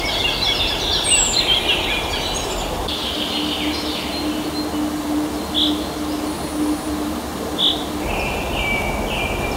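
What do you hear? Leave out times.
Several forest songbirds singing and calling over a steady background hiss: scattered chirps and whistles.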